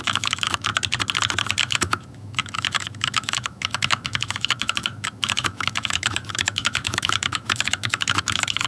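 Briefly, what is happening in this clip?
Fast, continuous typing on a rebuilt budget mechanical keyboard with its O-rings taken off: dense key clacks with a few brief pauses.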